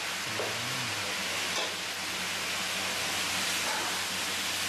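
Beef khua kling sizzling steadily in a wok as it is stir-fried dry with curry paste and a metal spatula.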